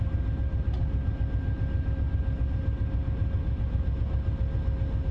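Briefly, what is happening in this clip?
GE Genesis diesel locomotives idling with a steady engine hum.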